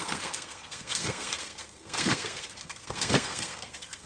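People bouncing on a backyard trampoline: the mat and springs sound with each bounce, four bounces about a second apart.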